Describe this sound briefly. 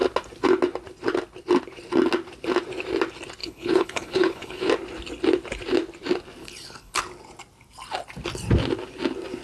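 Close-miked crunching and chewing of fired red clay: a person biting off and grinding pieces of a small baked clay pot between the teeth, a rapid run of gritty crunches with a couple of short lulls.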